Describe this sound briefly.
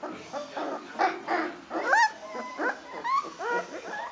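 Nineteen-day-old Belgian Shepherd Malinois puppies whimpering and squeaking.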